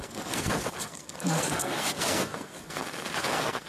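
Clump of mint roots being torn out of soft garden soil by gloved hands: irregular crackling and tearing of roots with crumbling soil, and one sharp snap just under a second in.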